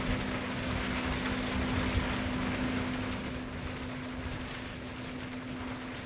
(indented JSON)
{
  "title": "wülfrath, abbaugelände fa rheinkalk, kieseltranspo - wülfrath, abbaugelände fa rheinkalk, kieseltransport",
  "date": "2008-06-24 22:38:00",
  "description": "früjahr 07 nachmittags kieseltransport auf transportband in europas grösstem kalkabbaugebiet - hier direkt - monoaufnahme\nproject: :resonanzen - neandereland soundmap nrw - sound in public spaces - in & outdoor nearfield recordings",
  "latitude": "51.30",
  "longitude": "7.01",
  "altitude": "168",
  "timezone": "Europe/Berlin"
}